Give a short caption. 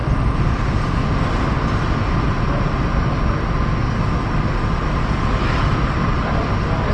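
Steady rumble of an ice arena's air-handling machinery, with a faint steady whine above it.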